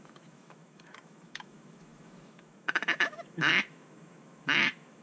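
Hand-blown duck call: a quick run of short notes about two and a half seconds in, then loud quacks about a second apart, calling to an incoming duck.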